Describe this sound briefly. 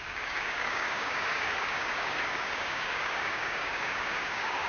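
The last low string-orchestra notes die away.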